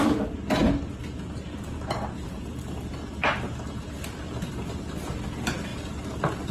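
Chicken pieces frying in oil in a non-stick pan over high heat, a low steady sizzle with a few sharp clicks and ticks scattered through it, the loudest about three seconds in.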